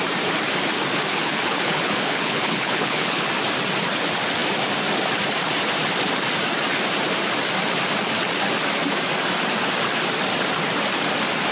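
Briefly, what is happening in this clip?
Rocky mountain stream rushing steadily over small cascades between boulders.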